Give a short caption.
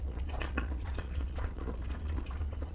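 Close-miked eating sounds: wet chewing of dumplings and cold wheat noodles.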